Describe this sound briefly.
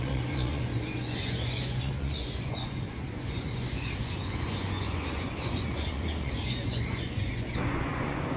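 Small caged birds chirping over a steady hum of street traffic.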